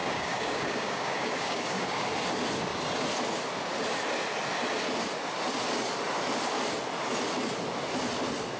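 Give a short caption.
Long freight train of empty container flatcars passing close by at speed.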